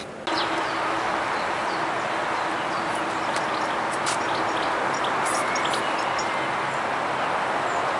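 Steady outdoor rushing noise with many short high bird chirps over it, starting suddenly about half a second in, plus a faint steady hum beneath.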